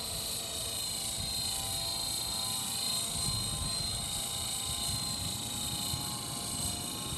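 Radio-controlled helicopter with a four-blade rotor head in flight: a steady whine whose pitch wavers slightly as it manoeuvres, over a low rumble.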